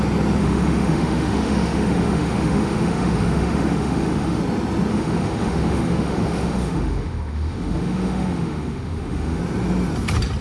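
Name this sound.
garbage truck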